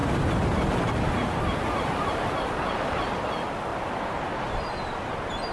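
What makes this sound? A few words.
wind and waves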